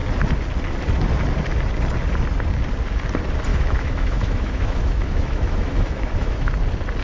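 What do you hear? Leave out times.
Wind buffeting the camera microphone on a fast mountain-bike descent: a steady, heavy low rumble mixed with tyre noise, and scattered small clicks and rattles from the bike.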